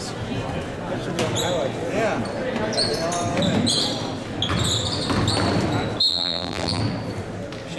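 Basketball game sounds in a gym: a ball bouncing on the hardwood floor and sneakers squeaking in short high chirps, mostly in the middle and later part, over crowd voices and shouting.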